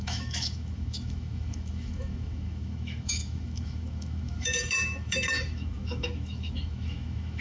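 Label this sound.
cutlery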